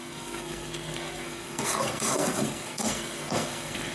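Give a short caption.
Metal spatula scraping and knocking against a metal wok while turning fish in sauce.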